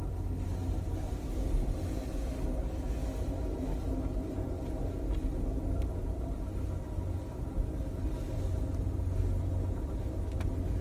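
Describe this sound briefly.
Moving passenger train heard from inside the car: a steady low rumble of the wheels and running gear on the track.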